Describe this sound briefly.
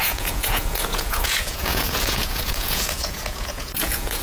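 Close-miked biting and chewing of a soft cream-topped pastry slice: wet mouth sounds with many small irregular clicks and smacks.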